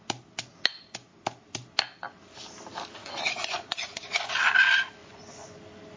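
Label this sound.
mortar and pestle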